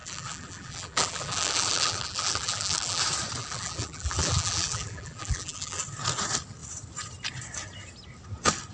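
Tomato plant leaves and stems rustling and brushing close to a phone's microphone, with scattered handling clicks. The rustling is loudest from about one and a half to four and a half seconds in.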